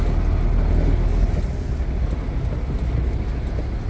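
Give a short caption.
Container tractor truck's diesel engine running steadily under way, heard from inside the cab as a continuous low rumble mixed with road noise.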